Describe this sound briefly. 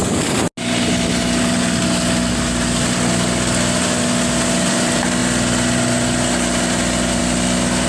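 The flatboat's Mitsubishi 4DR5 four-cylinder diesel engine runs steadily under way, mixed with wind on the microphone and rushing water from the hull.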